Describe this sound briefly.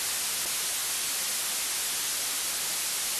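Loud, steady static hiss like white noise.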